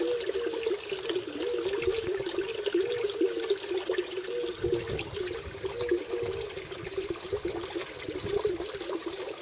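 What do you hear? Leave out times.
Water from a pipe outlet pouring into a koi pond, splashing and gurgling steadily with a wavering, bubbling tone.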